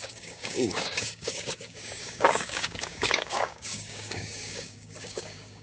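Rummaging in a car interior: scattered knocks, clicks and rustles of things being moved about, with a brief 'ooh' from a man's voice about half a second in.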